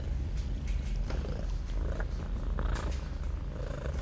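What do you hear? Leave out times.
Domestic cat purring steadily close to the microphone, with a few light clicks over it.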